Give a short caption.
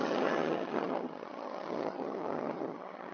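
Road traffic passing close by: a tractor towing a trailer, lorries and cars going past with engine and tyre noise that swells as each one nears.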